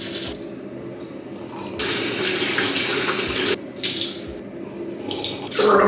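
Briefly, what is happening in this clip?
Water splashing and rinsing at a bathroom sink in several short bursts.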